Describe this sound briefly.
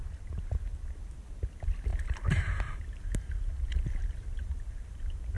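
Muffled underwater rumble and bubbling picked up by a diver's camera.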